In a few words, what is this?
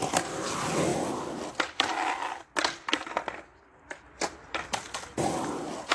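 skateboard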